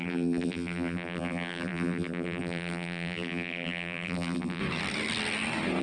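Several motocross dirt bike engines revving on the track, their pitch climbing and dropping again and again as the riders open and close the throttle.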